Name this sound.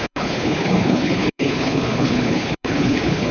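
background noise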